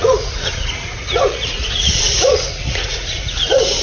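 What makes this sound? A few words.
dog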